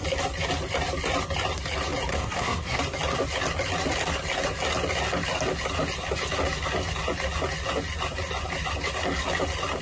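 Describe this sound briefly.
A utensil beating or stirring food in a bowl.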